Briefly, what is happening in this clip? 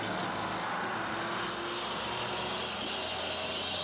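Vintage Brockway semi tractors driving past one after another, their diesel engines running under way with heavy tyres on the pavement, the sound continuous and steady in level.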